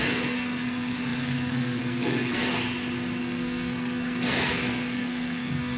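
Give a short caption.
Hydraulic forging manipulator running: a steady hum from its hydraulic power unit.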